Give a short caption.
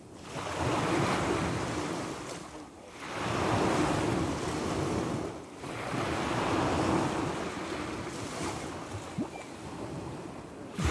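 Sea waves breaking and washing in.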